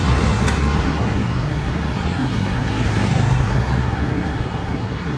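Street traffic dominated by motorbikes: a steady rumble of small engines passing, with one brief sharp click a little under a second in.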